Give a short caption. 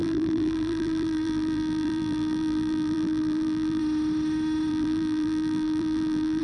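Yamaha R6 sport bike's inline-four engine running hard at high revs in third gear over heavy wind rush.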